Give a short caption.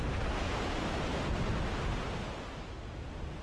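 Hurricane eye-wall wind.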